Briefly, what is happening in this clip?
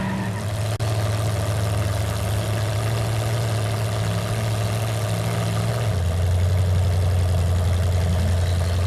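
Big lifted mud-truck engines running hard under load in a truck tug-of-war, one steady high engine note held for a long stretch.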